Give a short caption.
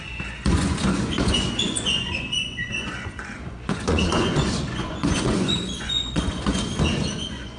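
Boxing-gloved punches thudding into a hanging heavy bag, thrown in quick irregular combinations with short pauses between flurries.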